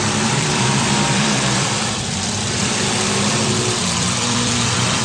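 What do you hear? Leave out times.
Several compact demolition-derby cars' engines running and revving together, their overlapping exhaust notes shifting in pitch as the cars drive and push into one another.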